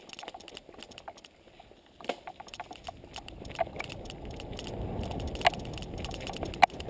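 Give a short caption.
Low rumble of wind and movement on a camera travelling along a dirt trail, swelling and easing.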